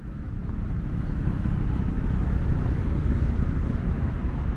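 Steady outdoor city street noise: a heavy low rumble of traffic and general urban din, fading in over the first second.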